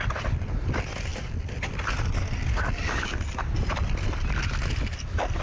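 Crampon footsteps crunching on glacier ice and snow, a short crunch every half second to a second, over a steady low rumble.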